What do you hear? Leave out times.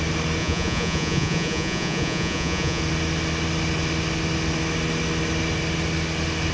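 Engine and propeller of a 1961 Piper PA-22-108 Colt, a 108-horsepower Lycoming O-235 four-cylinder, running steadily in cruising flight, heard from inside the cabin as an even drone mixed with airflow noise.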